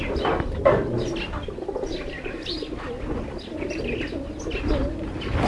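Pigeons cooing amid many short, scattered bird chirps, with a brief flutter of wings just after the start.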